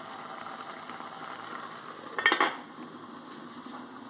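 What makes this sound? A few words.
pan lid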